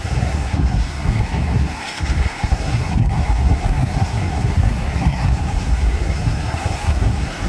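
Boeing 747-400D jet engines running as the airliner rolls out after landing, a drone that wavers in pitch. Heavy gusty wind buffets the microphone with a low rumble that rises and falls.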